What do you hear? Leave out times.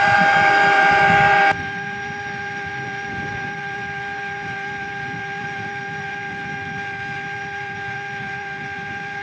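Small electric inflation pump running with a steady, even-pitched hum as it inflates a packraft.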